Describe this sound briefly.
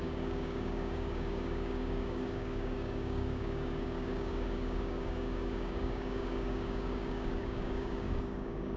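Steady car running noise with a constant low hum.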